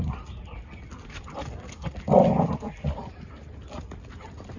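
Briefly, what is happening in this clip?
Two dogs play-fighting.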